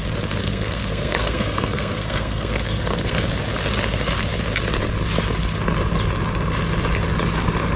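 Ribeye steaks sizzling over flaring charcoal on a small kettle grill, with scattered small crackles and pops from the fire. A single sharp knock near the end.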